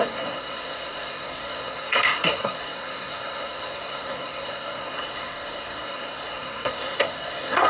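Steady high-pitched drone of insects, with a quick cluster of light metallic clinks about one and a half seconds in and a few short clicks near the end as wiring parts are handled.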